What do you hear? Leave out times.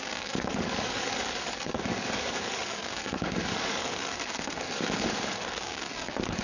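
Brothers Pyrotechnics 'Crazy Crown' 16-shot combination Roman candle firing.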